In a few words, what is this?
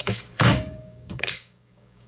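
water bottle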